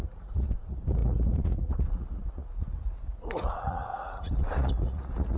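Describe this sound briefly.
Wind buffeting the microphone as a heavy, gusting low rumble, rising and falling in strength, with scattered small clicks and knocks.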